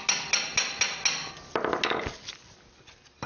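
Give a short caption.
Hammer tapping on a metal rod wedged against the old Dana 30 axle seal inside the axle tube, driving the seal out. The sharp metal strikes come in bursts.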